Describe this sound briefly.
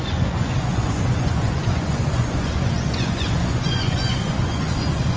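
Outdoor ambience: a steady low rumble.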